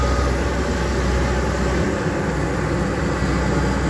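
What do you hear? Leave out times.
JCB JS220LC hydraulic crawler excavator running steadily while digging a trench, its engine and hydraulics working under load.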